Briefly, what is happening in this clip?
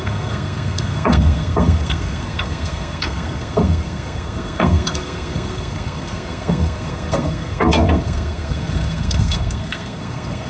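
Irregular metallic clicks and knocks from a sway bar bushing bracket being handled against the truck frame and its bolt being started by hand.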